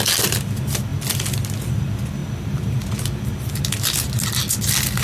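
Foil trading-card pack wrappers being torn open and crinkled, in rustling bursts of about a second near the start and again near the end, with a few short crackles between.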